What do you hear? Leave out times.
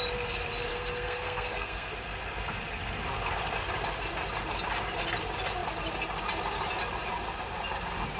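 Diesel engine of an earthmoving machine running steadily.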